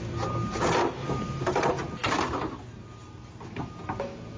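Heavy metal scraping and clanking, three rough strokes in quick succession over about two seconds, as the steel drive-end bracket of a large electric motor is worked loose against the motor frame.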